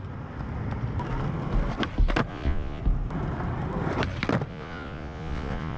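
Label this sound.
skateboard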